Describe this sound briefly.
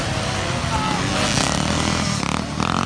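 Small youth motocross bikes running on a dirt track, their engine pitch rising and falling as they accelerate and back off.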